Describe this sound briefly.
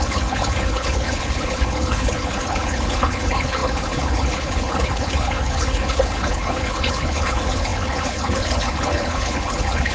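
Steady rain falling, an even, unbroken wash of water sound.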